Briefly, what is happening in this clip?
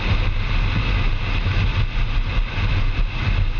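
Active Thunder performance powerboat running at speed on open water: a loud, steady drone of its engines mixed with rushing wind on the deck-mounted microphone.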